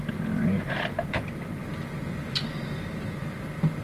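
A few light, sharp clicks and taps of hard-plastic action figures being handled and set down on a display base.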